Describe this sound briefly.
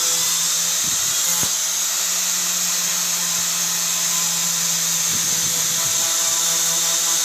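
A few clicks and knocks of the wire cup brush being handled and fitted.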